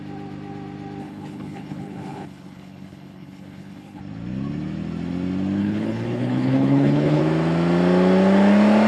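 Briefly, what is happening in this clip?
Nissan R32 Skyline GT-R's RB26DETT twin-turbo straight-six running through a Midori titanium muffler.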